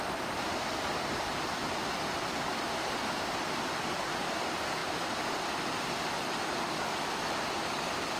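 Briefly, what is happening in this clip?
Loud, steady rush of falling water, as from a waterfall or cascading mountain stream.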